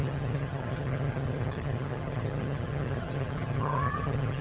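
A domestic cat gives one short, slightly rising meow near the end, over a steady low hum.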